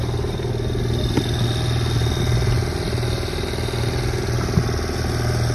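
A boat's outboard motor running steadily at low speed, a constant low hum.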